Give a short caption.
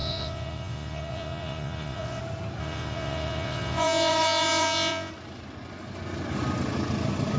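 Philippine National Railways train passing a level crossing: a steady low rumble and wheel clatter.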